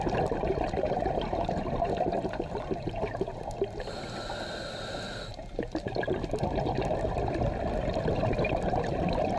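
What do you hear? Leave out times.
Scuba diver breathing through a regulator, recorded underwater.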